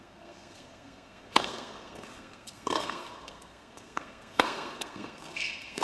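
Tennis ball struck by rackets in a rally, starting with the serve: four sharp hits about a second and a half apart, alternating between a louder near hit and a fainter far one, each with a short ringing tail.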